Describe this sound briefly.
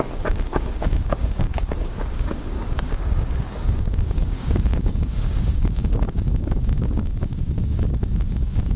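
Wind buffeting the microphone, a steady low rumble, with leaves rustling close by.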